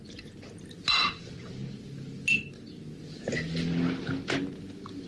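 Drinking glasses clinking and knocking: a loud knock about a second in, a short ringing clink about two and a half seconds in, and a sharp click about four and a half seconds in.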